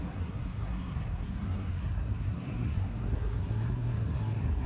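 Steady low rumble of city road traffic, with no distinct single vehicle standing out.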